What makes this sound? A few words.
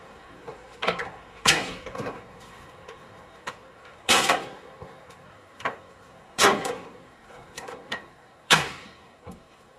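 steam locomotive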